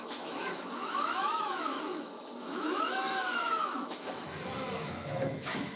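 Industrial robot arm's servo drives whining, the pitch rising and falling twice as the arm speeds up and slows through its moves, with three sharp clicks, the loudest near the end.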